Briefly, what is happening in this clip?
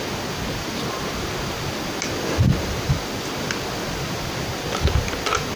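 Plastic clicks and light knocks from a Canon BG-E2N battery grip being handled and its battery door worked: a scattered handful of sharp clicks.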